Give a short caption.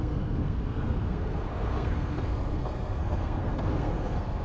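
Steady city street traffic noise with wind rumble, heard from a scooter riding in traffic.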